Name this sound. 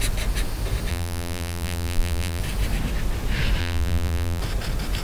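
felt-tip pen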